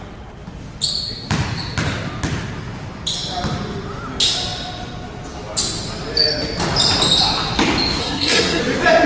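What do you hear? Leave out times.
A basketball bouncing on a gym's hardwood floor, echoing in the large hall.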